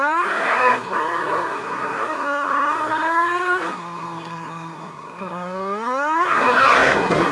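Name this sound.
motorcycle engine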